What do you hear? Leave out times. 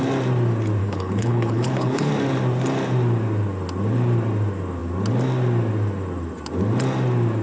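Car engine revved by foot on the gas pedal, heard from the driver's footwell.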